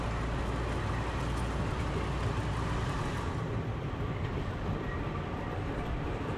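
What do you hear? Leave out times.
Miniature park train running along its track, heard from aboard a riding car: a steady low drone with wheel and rail noise.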